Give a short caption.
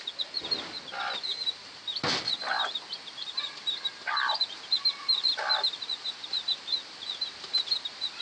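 Young chicks peeping continuously in quick, high cheeps, with a hen's low clucks now and then. A few sharp knocks stand out.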